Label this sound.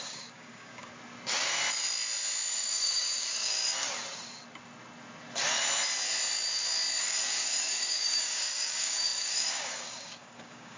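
belt sharpener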